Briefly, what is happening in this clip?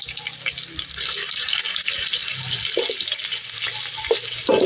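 Potato wedges and taro pieces sizzling as they fry in hot oil in a metal kadai.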